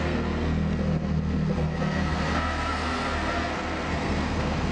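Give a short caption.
Chiltern Railways Class 165 diesel multiple units under power, the underfloor diesel engines running loud and steady as a unit pulls away and passes close by. The engine note steps up and down several times.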